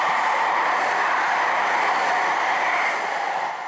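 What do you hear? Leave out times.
Siemens S70 light rail train passing close by, its wheels running on the rails.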